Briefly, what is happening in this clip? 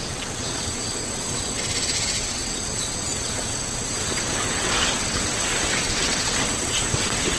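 Forest ambience: a steady high-pitched insect chorus.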